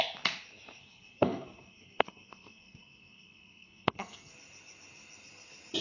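Crickets chirping steadily, with several sharp knocks and clicks over them and one short ringing metal clink about two seconds in. Near the end, a spoon scrapes and clatters against a plate and a steel pot.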